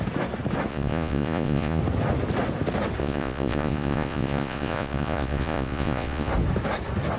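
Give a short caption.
Horse galloping over grassy steppe: fast, continuous hoofbeats thudding close to the microphone.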